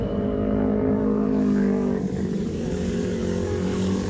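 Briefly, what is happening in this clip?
Automatic scooter's engine running while riding in traffic, its pitch rising and falling with the throttle, over wind and road noise.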